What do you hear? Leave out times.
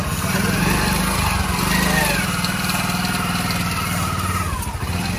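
Small motorcycle engine running steadily with a low, even throb.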